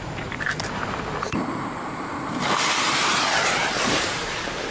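Firework fuse catching with a sudden loud hiss partway through, spitting for a second or so and then fading out. Two sharp clicks come before it.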